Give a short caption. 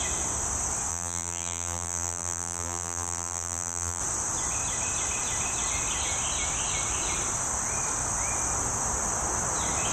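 Insects calling: a steady high-pitched trill.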